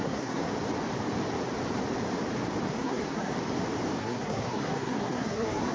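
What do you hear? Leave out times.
Rushing mountain stream, water pouring over rocks in a steady loud rush.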